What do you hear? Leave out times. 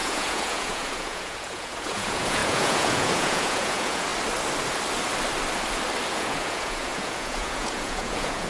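Small waves washing onto a sandy beach.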